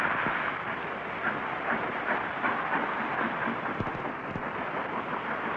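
Steam express locomotive City of Chester, an LMS Coronation-class Pacific, working as it pulls a train out of the station: a steady rush of steam and exhaust noise. The old film soundtrack has no treble.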